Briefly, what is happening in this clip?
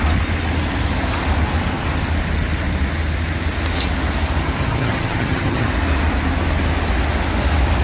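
Steady low rumble of road traffic.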